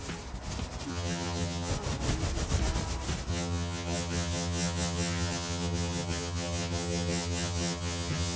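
Paint roller loaded with white paint being rolled up and down a rough stable wall, a continuous scratchy rubbing with a quick, even texture to it.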